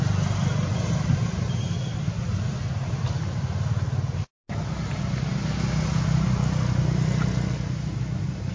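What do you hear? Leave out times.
Steady low rumble of road traffic and outdoor background noise.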